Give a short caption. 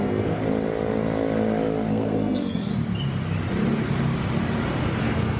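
Road traffic noise heard from a moving vehicle: a steady engine hum and road noise.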